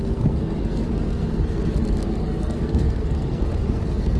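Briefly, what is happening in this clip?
Cabin noise of a 2018 Ford Mustang GT cruising at about 60 mph on a wet highway: steady low road and tyre rumble with the 5.0-litre V8 droning underneath.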